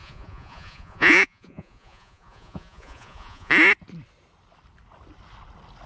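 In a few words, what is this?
duck quack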